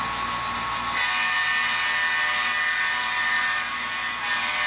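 HO-scale model train running toward a tunnel mouth, giving a steady mechanical drone with a high whine. It grows a little louder about a second in.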